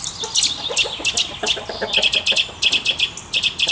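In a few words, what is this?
nuthatch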